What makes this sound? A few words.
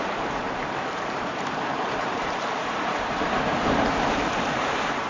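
sea ambience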